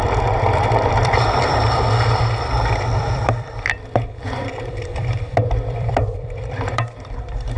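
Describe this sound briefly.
Wind buffeting and road rumble picked up by a handlebar-mounted GoPro on a moving bicycle.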